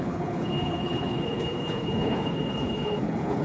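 Light-rail car running along the track, heard from inside the car: a steady rumble of wheels and running gear. About half a second in, a single high steady tone sounds for about two and a half seconds and then stops.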